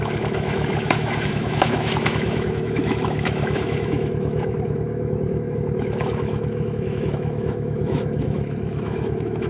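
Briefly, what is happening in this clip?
Small petrol outboard motor running steadily on the boat.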